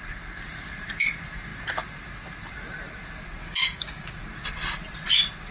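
Handling sounds of a wooden diamond-painting ornament and its clear plastic protective film: a handful of short, light clicks and crinkles, the sharpest a little under four seconds in.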